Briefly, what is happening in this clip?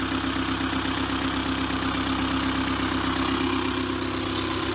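Modified four-cylinder turbo-diesel engine running on a stand, idling steadily.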